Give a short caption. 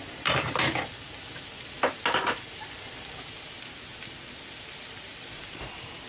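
Chopped sausage and minced onion sizzling steadily in butter in a nonstick frying pan on a gas burner over low heat.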